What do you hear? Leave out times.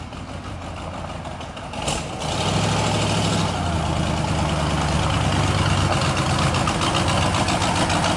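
1964 Lincoln Continental's big V8 idling steadily.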